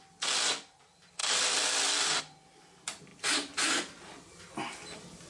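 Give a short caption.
Cordless drill-driver driving screws back into the sheet-metal case of a plasma cutter, run in a string of short trigger bursts.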